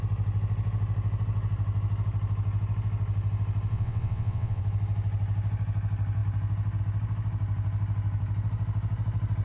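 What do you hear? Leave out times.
Yamaha YZF-R25's 249 cc parallel-twin engine idling steadily through an aftermarket muffler.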